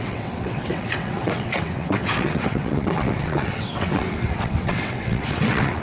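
Soft scuffs, shuffles and clothing rustle as a man in a canvas work jacket lowers himself from kneeling to sitting on brick pavers: a few light clicks and scrapes, the loudest near the end.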